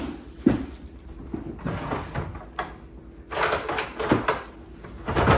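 Cardboard boxes and packing paper being handled: light knocks and thumps of boxes on a table, with bursts of paper rustling as a purse is packed into a box, busiest past the middle and again near the end.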